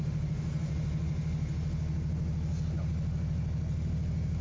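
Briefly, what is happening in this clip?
Diesel engine of a KiHa 48 railcar heard from inside the passenger cabin.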